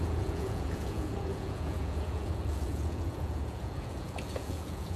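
Steady low rumble from a soba stand's steaming noodle-boiling station, with a few light clicks of a metal ladle and strainers near the end.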